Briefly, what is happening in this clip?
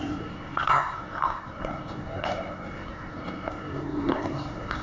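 Close-miked biting and chewing of food.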